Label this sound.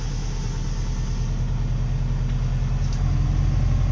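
car engine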